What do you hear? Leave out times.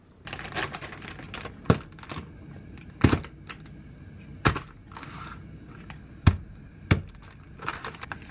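Plastic food packaging being handled: crinkling plastic film peeled from a plastic meat tray, with sharp taps and clicks.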